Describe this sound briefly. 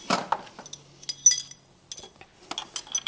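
Scattered light metallic clinks and clicks of bolts and hand tools.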